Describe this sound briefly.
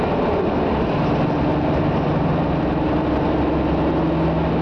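Scania K93CRB bus's rear-mounted nine-litre diesel engine and driveline heard from inside the saloon while under way, a steady low rumble with whining tones that climb slowly as it pulls.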